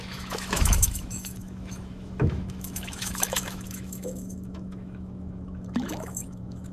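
A small northern pike splashing and thrashing at the water's surface as it is reeled in, in several short splashes, the loudest about half a second in. A steady low hum runs underneath.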